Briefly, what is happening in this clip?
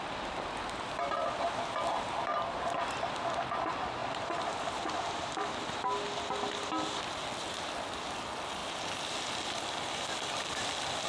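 Garlic and chanterelle mushrooms sizzling in oil in a cast iron Dutch oven over a wood fire.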